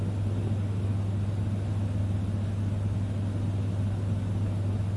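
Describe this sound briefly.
Steady low machine hum that does not change.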